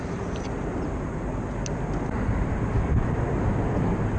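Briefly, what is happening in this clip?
Steady rumble of road traffic from freeway overpasses.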